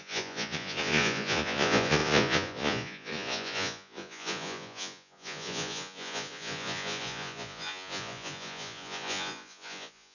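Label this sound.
plastic packaging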